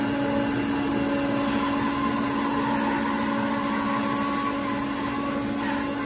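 Laguna 14BX bandsaw with a carbide-tipped blade running steadily as it rips lengthwise through a sycamore log: a constant motor hum under the even noise of the blade cutting green wood.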